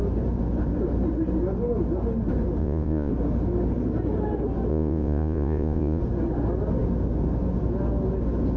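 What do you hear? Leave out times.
On-board running sound of a JR Shikoku 7000 series electric train, car 7007, an unrenovated unit with Hitachi GTO-VVVF control: a steady, loud rumble of wheels and running gear on the rails.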